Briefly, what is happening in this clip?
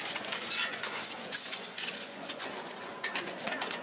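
Steel plate armour and weapons clinking and clanking repeatedly as two armoured fighters move and spar, with many sharp metallic clicks.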